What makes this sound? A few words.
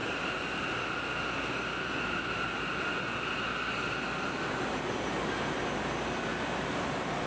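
machinery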